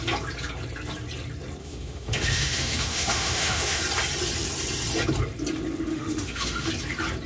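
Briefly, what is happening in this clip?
Water from a kitchen tap running into a small steel bowl in a steel sink.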